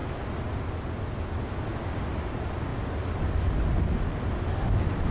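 Torrential rain falling, a steady noise with a heavy low end that grows somewhat louder near the end.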